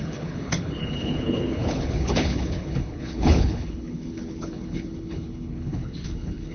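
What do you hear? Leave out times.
A Düsseldorf SkyTrain car, a driverless suspended monorail, running along its track, heard from inside as a steady hum and rumble.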